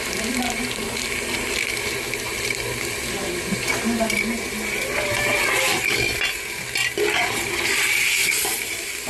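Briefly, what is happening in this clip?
Meat chunks sizzling in hot oil in a pressure cooker, browning with freshly added ginger-garlic paste, while a metal slotted spoon stirs them with scraping and clinking against the pot.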